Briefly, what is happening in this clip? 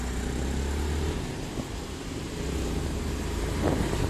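Motorcycle riding along a road: the engine's low drone mixed with wind buffeting the microphone.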